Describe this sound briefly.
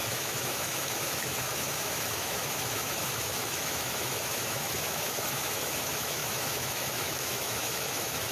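Mountain stream rushing over rocks and spilling in small cascades into a shallow pool: a steady, even rush of water.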